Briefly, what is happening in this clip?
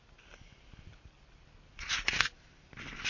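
A few short scraping crunches close to the microphone.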